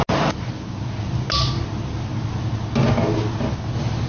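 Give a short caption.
Steady rushing noise of the wort boiling in a stainless pot on an induction hob. After a cut, the pot clinks against a water-filled stainless steel sink as it is set down and shifted by its handles.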